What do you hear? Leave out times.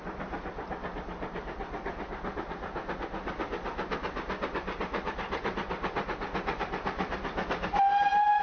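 GWR 5101 class 2-6-2 tank engine no. 4160 climbing with a passenger train, its steam exhaust beating rhythmically and growing louder as it approaches.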